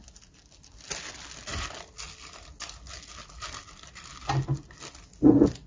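A wooden spoon scraping a spoonful of thick homemade doenjang (fermented soybean paste) off into a glass bowl of blanched butterbur greens: a run of soft, irregular scrapes and light clicks, with a short louder sound near the end.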